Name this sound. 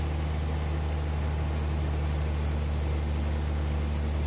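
sawmill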